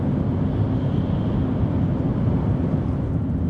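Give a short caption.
Cabin noise of an N700-series Shinkansen at speed: a steady deep rumble of wheels and air rushing past while the train runs through a tunnel.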